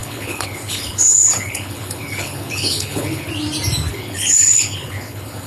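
Buffy fish owl drinking from a small plastic cup held up by hand, with faint soft clicks and patter. Two short, very high-pitched squeaks stand out, one about a second in and another about four and a half seconds in.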